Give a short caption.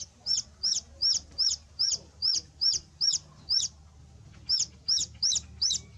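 Chicks peeping.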